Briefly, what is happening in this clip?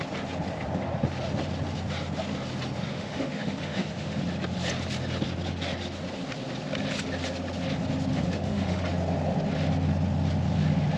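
Cloth rag wiping and rubbing over the painted steel body panels of a 1977 Ford F250, a soft, uneven scuffing while patina preserver is spread on. A steady low hum runs underneath.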